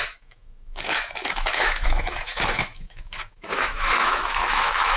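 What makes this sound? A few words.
foil wrapper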